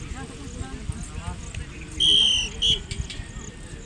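Referee's whistle: one blast of about half a second a little past halfway, then a short second blip, signalling the penalty kick to be taken. Faint voices of onlookers throughout.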